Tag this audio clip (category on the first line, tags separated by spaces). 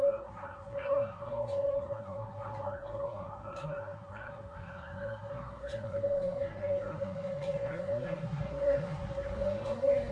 Sound effects > Other mechanisms, engines, machines
disaster siren test tornado warning